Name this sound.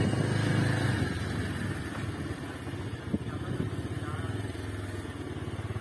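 motorcycle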